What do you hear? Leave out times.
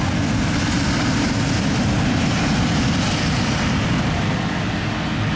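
Engine-driven inflator fans running steadily as hot air balloon envelopes are cold-inflated, a loud continuous engine hum with crowd voices underneath.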